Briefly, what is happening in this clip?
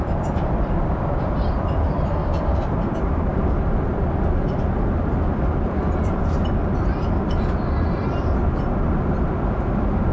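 Steady, low cabin noise of a jet airliner in flight: an even drone of engines and airflow.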